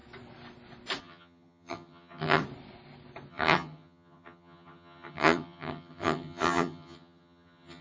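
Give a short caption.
Irregular clicks and knocks of plastic cable connectors and parts being handled inside the metal chassis of a Dell OptiPlex 380 desktop, about nine in all.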